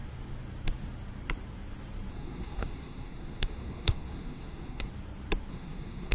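Computer mouse clicking about ten times at uneven intervals over a low steady hum.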